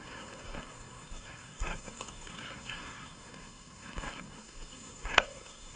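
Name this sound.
RC airplane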